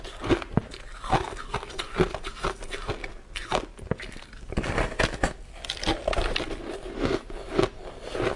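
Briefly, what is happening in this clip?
Frosty crystalline ice being bitten and chewed close to the microphone: a dense, continuous run of crisp crunches and crackles, bite after bite.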